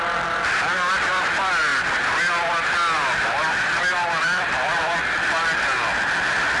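Garbled voice transmission over a narrow, noisy radio link with steady hiss. The words are unintelligible, and it starts and cuts off abruptly.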